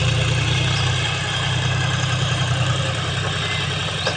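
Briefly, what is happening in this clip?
John Deere tractor's diesel engine working as it pushes and levels loose sand with a rear blade.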